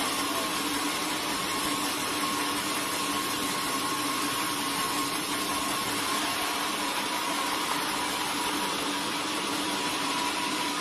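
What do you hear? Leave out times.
Large band sawmill running steadily as its blade rips a slab lengthwise off a log: an even machine hum and hiss with a faint steady whine.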